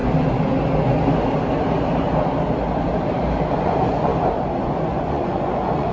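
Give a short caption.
TTC T1 subway train pulling out of the station past the platform.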